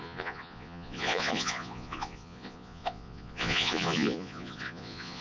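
A hooked fish thrashing in shallow water, splashing twice: once a little over a second in and again near four seconds, with water lapping in between.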